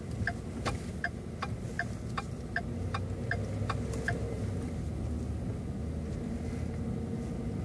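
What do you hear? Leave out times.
Ford pickup's turn-signal flasher clicking in an even, steady rhythm over the low rumble of the engine as the truck creeps along.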